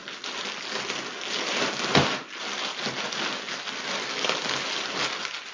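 Plastic poly mailer crinkling and rustling as it is torn open and handled, with one louder crackle about two seconds in.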